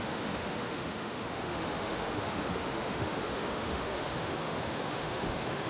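Rushing water of a mountain stream: a steady, even rush.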